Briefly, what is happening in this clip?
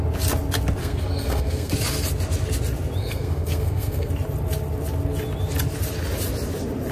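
Rustling paper and light clicks as gloved hands separate raw beef patties from their paper sheets in a plastic tray, over a steady low kitchen machine hum, with a few short high squeaks.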